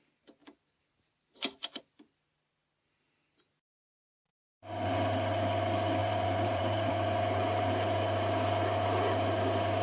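A few faint metallic clicks as a steel flange is set in a lathe chuck, then, about halfway through, the lathe starts running steadily with a low hum and a steady higher whine, its chuck spinning with a hole saw in the tailstock drill chuck ready to cut the flange centre.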